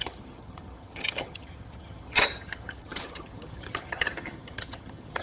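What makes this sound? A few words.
ratchet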